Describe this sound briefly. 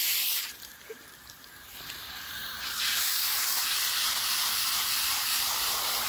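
Garden hose spray nozzle hissing as it sprays water onto a dog's coat.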